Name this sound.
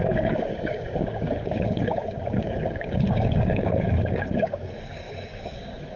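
scuba bubbles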